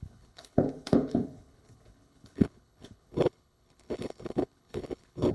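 Large rubber bands pulled off a two-part plaster mold, with two loud snaps about half a second in, then a few light ticks and a sharp knock of the plaster halves near the end.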